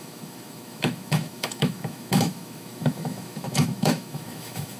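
French horn case latches snapping shut as the case is closed: a run of sharp clicks over about three seconds, two of them louder than the rest.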